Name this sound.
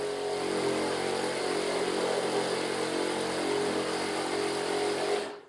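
reciprocating saw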